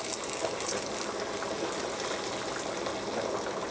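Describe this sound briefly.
Masoor dal with eggs boiling in a pan, a steady bubbling with small pops.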